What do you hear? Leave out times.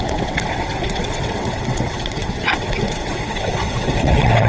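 Scuba diver breathing through a regulator, heard underwater through a camera housing.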